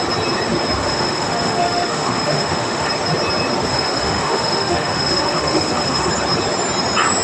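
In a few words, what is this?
drilling rig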